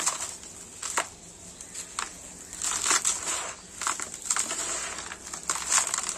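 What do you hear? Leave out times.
Dry, dusty sand clumps crushed and crumbled in gloved hands, an irregular run of gritty crunches and crackles, with hissing stretches as the powder pours through the fingers.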